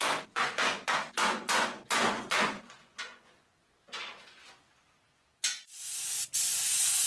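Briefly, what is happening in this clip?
Workshop tool noise in short cut-together bursts, including a quick series of about a dozen sharp strikes.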